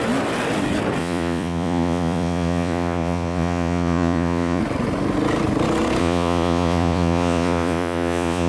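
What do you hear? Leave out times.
Yamaha YZ450F's single-cylinder four-stroke engine being ridden hard, its revs rising and falling, with a couple of short drops in level where the throttle eases off. Heavy wind noise on the microphone throughout.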